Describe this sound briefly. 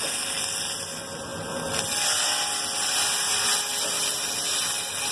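Handheld laser cleaner ablating charred residue off a metal baking tray, making a steady high-pitched buzzing hiss.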